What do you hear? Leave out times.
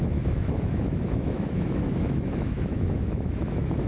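Mississippi River water pouring over the St. Anthony Falls spillway and churning into whitewater below: a steady, heavy rush of falling and tumbling water, with wind buffeting the microphone.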